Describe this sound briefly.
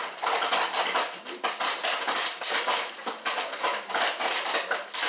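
Jiffy Pop popcorn kernels popping in the foil pan on the stove.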